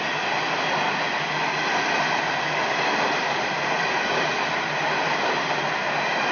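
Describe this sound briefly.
Coal train led by a class 93 diesel-electric locomotive approaching and passing. The engine hum grows louder.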